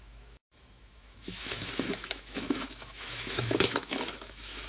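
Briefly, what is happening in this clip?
Thick slime being pressed, kneaded and stretched by hand on a plate.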